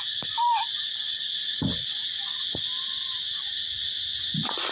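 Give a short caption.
Steady high-pitched drone of insects, with a few short faint squeaks and soft knocks scattered through it.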